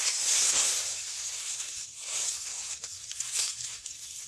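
Dry bamboo leaves and stems rustling and scraping as a thin bamboo cane is worked through a bamboo clump, with one sharp crack under a second in and a few fainter crackles after.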